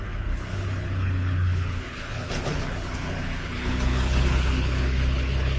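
A low mechanical hum with a steady drone, changing pitch about one and a half seconds in and growing louder about three and a half seconds in.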